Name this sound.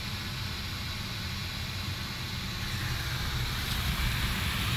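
camping stove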